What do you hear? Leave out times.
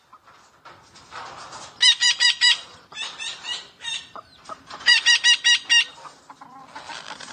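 Male red-breasted parakeet calling in harsh, nasal squawks: short bursts of rapidly repeated notes, about a dozen of them.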